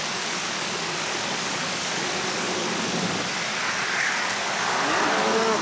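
Steady, even rushing noise, like wind on a microphone, with a faint short pitched sound about four and a half seconds in.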